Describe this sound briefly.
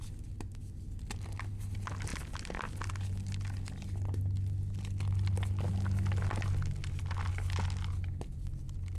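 Hands crushing and crumbling chunks of gym chalk: continuous irregular dry crunching and crackling, with occasional sharper snaps as pieces break apart.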